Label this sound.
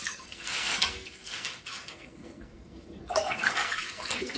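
water splashing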